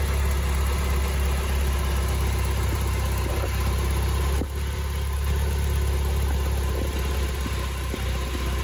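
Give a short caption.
Peugeot 406 petrol engine idling steadily, heard close up in the engine bay.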